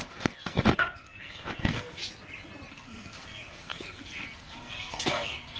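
A bird's wings flapping in a quick flurry about half a second in, with shorter bouts near two seconds and again near five seconds.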